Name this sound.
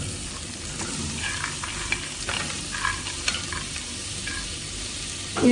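frying onions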